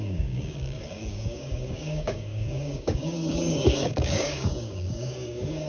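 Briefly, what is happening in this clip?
A small bike being ridden, knocking and clattering as it goes.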